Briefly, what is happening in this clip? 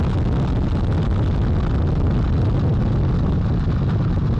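Steady, deep rumble of the NASA Space Launch System rocket climbing just after liftoff, its four RS-25 core-stage engines and two solid rocket boosters at full thrust.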